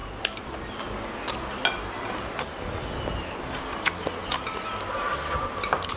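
Chopsticks clicking against a ceramic plate as instant fried noodles are picked up and eaten, a dozen or so short sharp clicks at irregular intervals.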